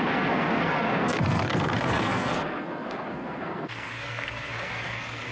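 A steady, noisy rumble, then a sudden louder blast about a second in that dies away over a second or so, like a distant explosion, leaving a quieter low rumble.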